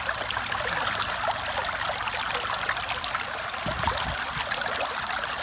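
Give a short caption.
Rushing stream running over rocks: a steady, unbroken water noise.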